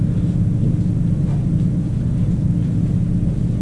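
A steady low-pitched hum of background noise, unchanging throughout.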